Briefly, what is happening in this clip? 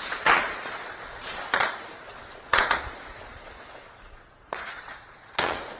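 Gunfire exchanged between armed groups, recorded on a mobile phone.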